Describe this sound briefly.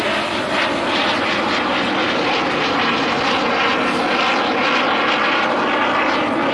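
Jet aircraft flying low overhead.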